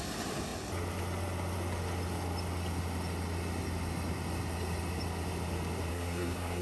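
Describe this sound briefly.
Heavy diesel earthmoving machine running close by.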